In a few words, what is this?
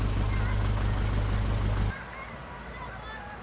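town ambience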